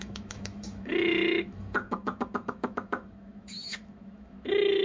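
Puppies giving two short, level-pitched yips, one about a second in and one near the end. Between the yips comes a run of quick sharp clicks and taps as they scuffle.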